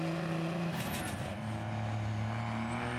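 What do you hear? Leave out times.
Diesel engines of Dodge Ram pickups working hard under load as they tow a weight-transfer pulling sled, one truck after another.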